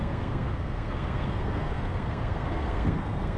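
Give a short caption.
Steady wind buffeting on the microphone of a moving bike, mixed with the running noise of road traffic.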